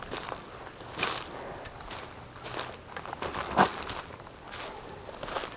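Footsteps crunching faintly and irregularly through dry leaf litter and grass, with one sharper crunch a little before four seconds in.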